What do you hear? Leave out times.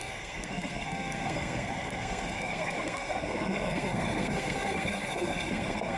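Scuba diver breathing through a regulator, heard underwater.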